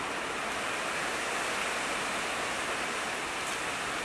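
Steady rushing noise of the stove burner under a large pot of steaming vegetable soup.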